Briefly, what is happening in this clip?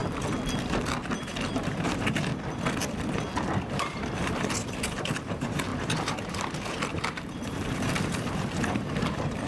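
Tunnel boring machine cutting through the rock behind a shotcrete wall: a steady rumble with many small knocks and clicks throughout. This is the sign that the machine's cutterhead is close to breaking through.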